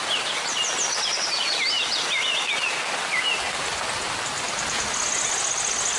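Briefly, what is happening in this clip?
Steady soft rain hiss with small songbirds chirping over it in quick chirps and short descending trills.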